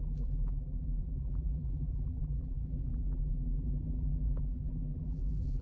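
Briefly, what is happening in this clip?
Steady low rumble of road and engine noise inside a moving car's cabin.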